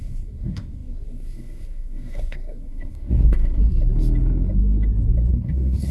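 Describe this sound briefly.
Car being driven, heard from inside the cabin.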